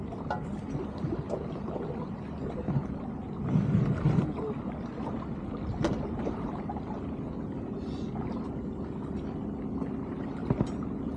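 A boat's motor running steadily with a low hum, with scattered knocks and clicks and a brief louder rumble about three and a half seconds in.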